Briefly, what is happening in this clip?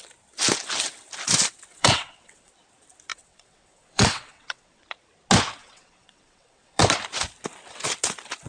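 Axe chopping into a fallen log.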